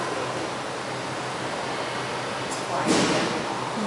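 Steady indoor background noise with a low hum, and a brief louder rustle or swish about three seconds in.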